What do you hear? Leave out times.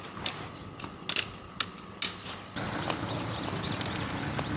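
Plastic tent clips snapping onto the dome tent's poles: a few separate sharp clicks.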